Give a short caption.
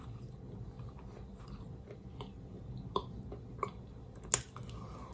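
Chalk coated in a white paste being bitten and chewed close to the mouth: irregular sharp crunches with softer wet mouth sounds between them.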